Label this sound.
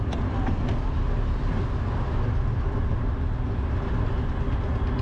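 wind noise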